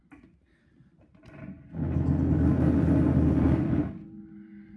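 Handling noise as the recording setup is moved to a new spot: a loud rumbling scrape lasting about two seconds, followed by a faint steady hum.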